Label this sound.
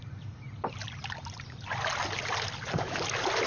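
splashing water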